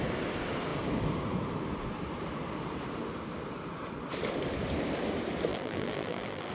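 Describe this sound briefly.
Small waves breaking and washing up on a sandy beach.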